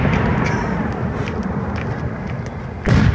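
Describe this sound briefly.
Aerial firework shells bursting overhead in a string of loud booms.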